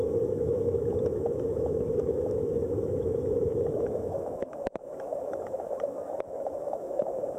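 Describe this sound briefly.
Flowing stream water heard from under the surface, a steady low rushing.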